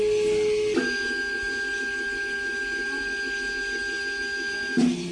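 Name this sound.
stepper motor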